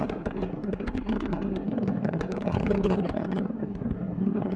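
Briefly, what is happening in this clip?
Space Shuttle Endeavour's twin solid rocket boosters and three main engines firing during ascent: a loud, steady low rumble full of crackle.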